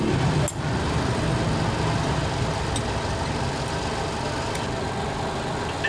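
Two hammer blows on a punch held against a hot steel razor blank on an anvil, about half a second apart near the start. A steady mechanical drone runs underneath.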